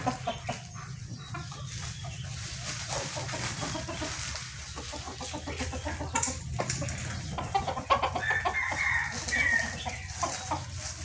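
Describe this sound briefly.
Chickens clucking, with roosters crowing now and then.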